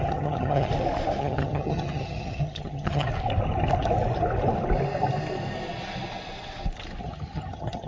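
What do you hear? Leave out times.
Muffled underwater rushing noise picked up by a diving camera's microphone in the water, with a few faint clicks scattered through it.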